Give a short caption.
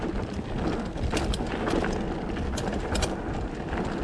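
Mountain bike running along a gravel forest trail: tyre rumble on the surface, irregular rattles and clicks from the bike, and wind noise on the microphone.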